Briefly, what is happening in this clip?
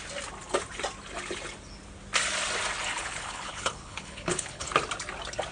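Hands washing raw chicken pieces in water in a stainless steel bowl: wet splashing and sloshing in irregular bursts, with a few sharp knocks against the metal.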